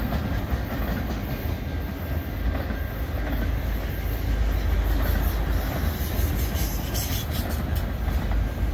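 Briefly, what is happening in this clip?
Auto-rack freight cars rolling past close by: a steady heavy rumble of steel wheels on rail with clickety-clack over the track.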